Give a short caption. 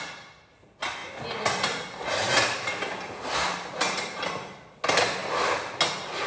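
Cardboard parcel being opened by hand.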